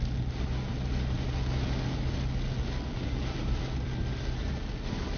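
Car engine and road noise heard from inside the cabin, a steady low hum under a constant rush.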